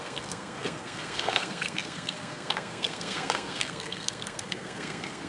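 Water splashing and dripping in a plastic basin as gloved hands wash a guinea pig, with many small, irregular splashes.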